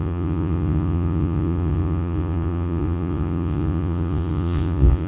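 Steady cabin drone of a Boeing 757-200 in its climb after takeoff, heard from a window seat by the engine, with a constant low hum under the engine noise. A few knocks and rubs come near the end.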